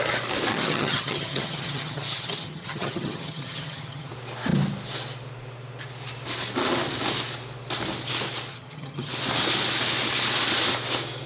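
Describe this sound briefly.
Thin plastic protective bag crinkling and rustling as it is worked off a curved computer monitor.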